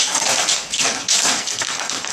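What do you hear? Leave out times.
Christmas wrapping paper crinkling and tearing in irregular bursts as a bulldog bites and paws at a wrapped present.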